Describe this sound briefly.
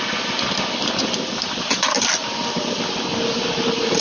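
Small metal parts and a screwdriver clicking and clinking against an IDF carburetor body during hand reassembly.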